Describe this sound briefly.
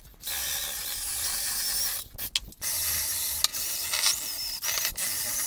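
Cordless drill spinning a wire cup brush against the metal miter saw bed, scrubbing off surface rust. The brushing runs in several bursts separated by short breaks.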